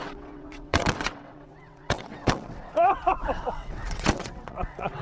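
A volley of shotgun shots fired at landing snow geese, several blasts spaced over a few seconds, some in quick pairs. Snow geese honk between the shots, most densely from about three seconds in and again near the end.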